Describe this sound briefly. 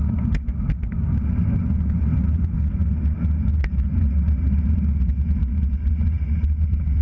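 Wind buffeting the microphone of a GoPro Hero3+ on a moving road bike: a steady low rumble with road and tyre noise, light clicks and passing traffic.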